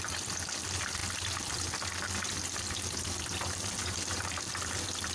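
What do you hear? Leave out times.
Batter-coated fish pieces deep-frying in hot oil in a frying pan: a steady sizzle, dotted with many small crackles and pops.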